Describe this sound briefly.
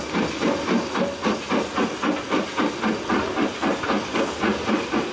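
Steam tank locomotive hauling a train away under power.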